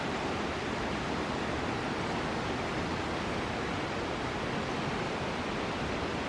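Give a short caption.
Steady rush of river water running over shallow rapids, an even noise that does not change.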